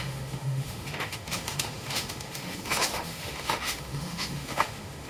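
Vintage paper pages of a handmade journal being turned and handled by hand: a faint, irregular series of short paper rustles and flicks.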